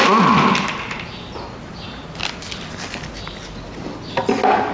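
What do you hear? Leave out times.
Impact wrench undoing the intake manifold bolts, run in short bursts.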